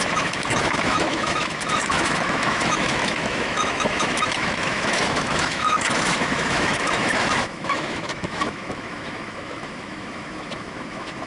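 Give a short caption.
Construction-site noise: machinery engines running under irregular knocking and clattering.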